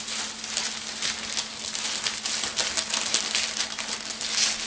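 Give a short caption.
Paper burger wrapper being unfolded and crinkled by hand, a dense run of crackling rustles.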